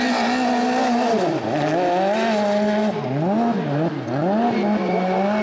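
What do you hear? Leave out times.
Small rally car's engine running hard at high revs under full throttle as it races along the course.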